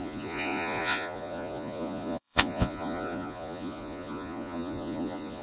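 An insect, cricket-like, chirping in a steady high trill of about ten pulses a second, which breaks off briefly about two and a half seconds in, just before a single sharp click.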